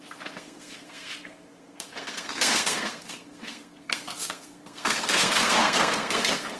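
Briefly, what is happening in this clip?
Crinkly packaging being handled off to the side.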